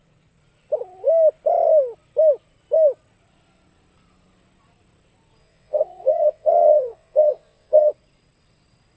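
Spotted dove cooing: two 'kuk 2' phrases about five seconds apart. Each phrase has two quick notes, a longer rolling middle note and two short closing notes.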